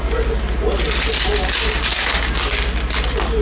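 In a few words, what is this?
pack wrapper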